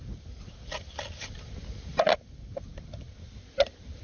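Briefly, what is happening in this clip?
A machete chopping a cow tail into pieces on a wooden chopping board.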